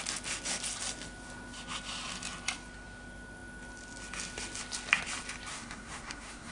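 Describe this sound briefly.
Knife sawing back and forth through toasted garlic cheese bread on a wooden cutting board, in several spells of quick rasping strokes through the crisp crust.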